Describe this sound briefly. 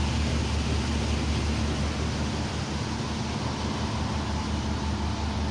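Mahindra Dharti Mitra thresher driven by a Swaraj tractor's diesel engine, running steadily at working speed while crop is fed through it: a constant loud machine drone with a deep hum.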